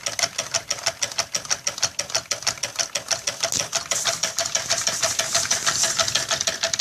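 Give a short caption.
Homemade Stirling engine with a syringe water pump running.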